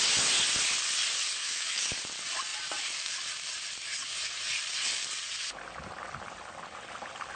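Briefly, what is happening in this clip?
Water poured into a hot kadai of fried potatoes in mustard oil, hissing and spitting loudly as it hits the hot oil. A ladle stirs and knocks against the pan a few times.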